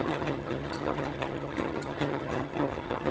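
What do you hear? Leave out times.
Hoover Dynamic Next washing machine's drum turning during the wash: wet fleece laundry tumbling and water sloshing, with many small irregular knocks and splashes over the motor.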